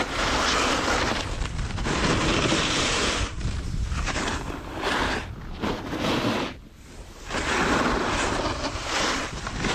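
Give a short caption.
Wind buffeting the camera's microphone at speed.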